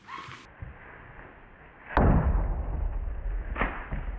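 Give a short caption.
A series of sharp knocks of thrown balls striking a propped-up tempered glass panel.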